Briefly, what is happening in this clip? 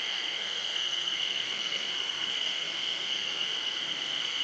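A chorus of spring cicadas singing without a break, a steady high buzz that holds at one level throughout.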